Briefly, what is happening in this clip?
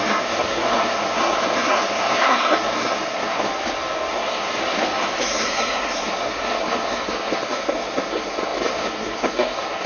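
Passenger train passing close by.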